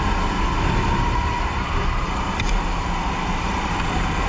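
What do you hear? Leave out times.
Racing kart driven hard around an indoor track, heard from onboard: a steady low rumble with a high pitched note that rises and falls with speed through the corners and straights.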